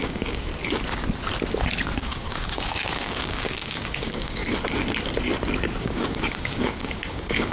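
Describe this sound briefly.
A person chewing a bite of McDonald's burger: a steady run of small crunching and chewing clicks.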